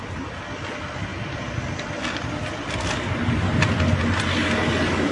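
A car passing on the street: engine hum and tyre noise growing louder about two and a half seconds in.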